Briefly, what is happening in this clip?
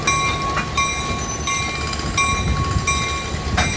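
Diesel switcher locomotive hauling passenger coaches past at low speed.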